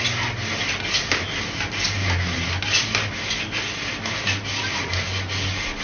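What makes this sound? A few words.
knife cutting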